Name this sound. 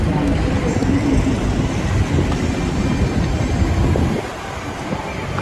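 traffic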